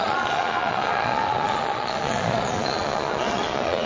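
Basketball game sounds in a large gym: a ball being dribbled on the hardwood and sneakers squeaking, over a steady murmur of voices echoing in the hall.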